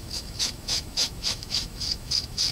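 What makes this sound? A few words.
knife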